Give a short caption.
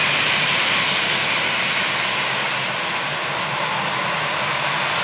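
Jet airliner engines running steadily: a broad rush with a low hum and a thin high whine.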